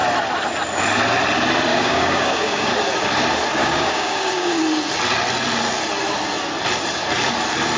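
Tatra 815 6x6 trial truck's diesel engine running hard under load as the truck crawls through deep mud. A thin high whistle rises and falls above the engine.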